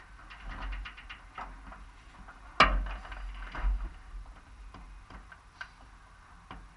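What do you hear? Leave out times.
Scattered clunks, clicks and rustling as a pilot climbs down into the front seat of an open RV-4 cockpit and settles in.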